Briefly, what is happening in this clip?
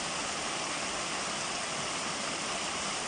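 Garden waterfall: water splashing down a series of stepped stone ledges into a pond, a steady rushing hiss.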